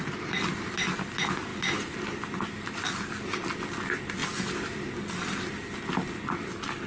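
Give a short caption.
Silicone spatula knocking and scraping against a glass mixing bowl while folding meringue through a thick chocolate batter.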